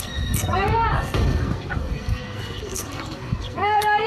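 A woman's short wordless vocal sound about a second in, with a few small clicks around it.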